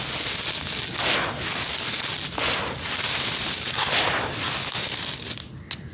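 Dry, gritty grey dirt with small pebbles crunching and hissing as hands squeeze and crumble it and let it fall into a bowl, with a few sharp clicks of pebbles. The crunching stops about a second before the end.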